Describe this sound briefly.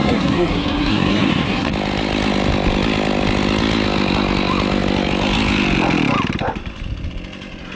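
Gas chainsaw cutting through a large oak trunk at full throttle. Its pitch dips and recovers several times as the chain bogs in the cut.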